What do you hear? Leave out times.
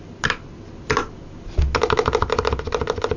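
Typing on a Hansung TFG ART mechanical keyboard with Kailh Art Box Red linear switches, DSA keycaps and a plastic case lined with a full rubber pad: quick runs of keystrokes.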